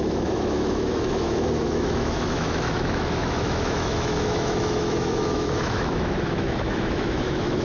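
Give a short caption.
Go-kart engines running at race pace, loud and continuous, their pitch repeatedly rising and falling as the karts accelerate and back off.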